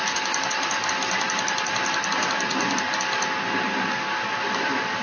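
A rapid, even run of light clicks, about eight a second, the kind made at a computer keyboard or mouse, stopping about three and a half seconds in; after that only a faint steady hum.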